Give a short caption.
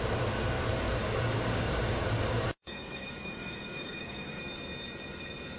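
Cab noise of an SNCB class 20 electric locomotive under way, a steady low rumble.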